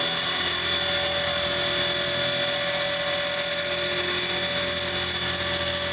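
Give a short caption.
Align T-Rex 450 XL electric RC helicopter in flight: a steady high motor-and-gear whine with rotor hum, its pitch shifting slightly now and then as it manoeuvres.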